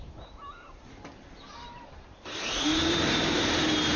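Electric motor starts abruptly about two and a half seconds in and runs at a steady pitch with a high whine over a low hum, louder than the speech around it. Faint bird chirps come before it.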